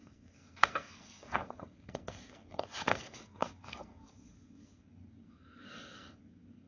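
Paper pages of a hardcover picture book being turned by hand, rustling and crackling in a quick run of sharp crackles over about three seconds.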